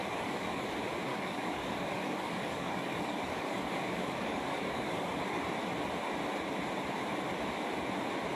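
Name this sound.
rushing noise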